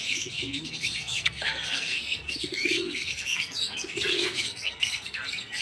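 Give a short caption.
Racing pigeons in a loft: a continuous din of high chirping and twittering.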